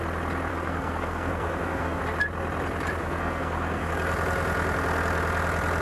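Farm tractor's diesel engine running steadily as it pulls a manure spreader through a stubble field.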